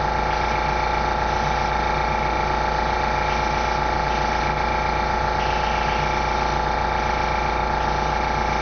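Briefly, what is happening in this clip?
Airbrush compressor running steadily, a hum of several held tones.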